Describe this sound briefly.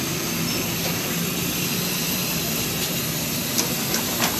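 Steady roar of a street frying stall: gas burners and potato fries bubbling in large pans of hot oil.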